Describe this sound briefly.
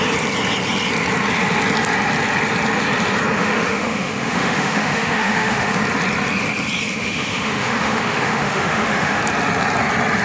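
Propane weed torch burning at full blast into a cast iron skillet: a steady, loud roar.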